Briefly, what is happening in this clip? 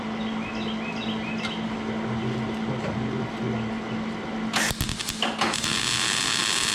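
A steady hum.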